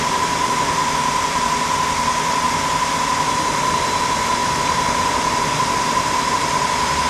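Tsugami SX20-C CNC Swiss-turn lathe running in automatic: a steady machine hum and hiss with a constant high whine.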